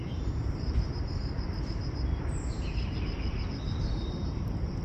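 Steady high-pitched pulsing trill from the trees, with a brief higher chirp about two and a half seconds in, over a low outdoor rumble.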